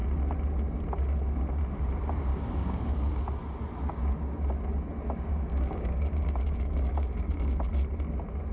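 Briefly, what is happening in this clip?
Police siren wailing.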